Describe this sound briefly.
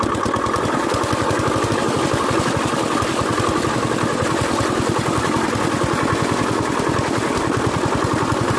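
Small single-cylinder engine driving a water pump, running steadily with a fast, even firing beat. The pump is discharging water through a pipe.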